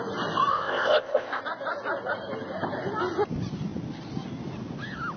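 Children laughing and chattering, with one sharp loud shriek about a second in. About three and a half seconds in, the sound changes abruptly to a quieter outdoor clip with a few short high cries.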